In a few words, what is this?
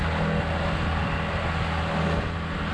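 outboard motor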